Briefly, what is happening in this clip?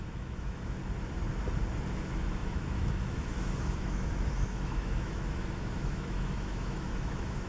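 Low, steady rumble of wind buffeting the camera's built-in microphone, with a hiss of forest air above it.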